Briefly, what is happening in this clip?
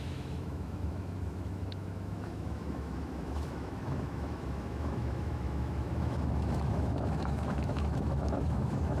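Road rumble and loose rattling of a bass boat being towed on its trailer behind a pickup truck, with wind over the boat deck.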